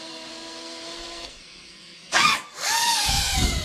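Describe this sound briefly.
GEPRC FPV quadcopter's electric motors.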